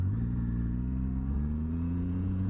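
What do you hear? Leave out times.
Motorcycle engine heard from the rider's point of view, running steadily at low revs.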